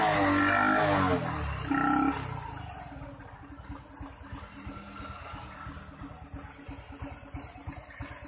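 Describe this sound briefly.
Honda Wave 110i's single-cylinder four-stroke engine revving briefly.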